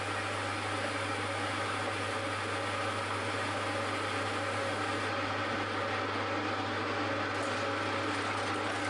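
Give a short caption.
Water running steadily into a plastic fermenting bucket as it is filled for a beer kit, slowly getting a little louder.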